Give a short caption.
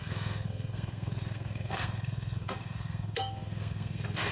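A person pushing through tall grass on foot: rustling.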